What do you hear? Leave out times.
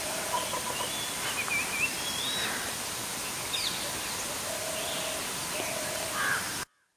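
Birds calling over a steady outdoor hiss.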